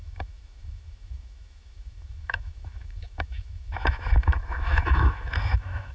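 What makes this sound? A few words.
skis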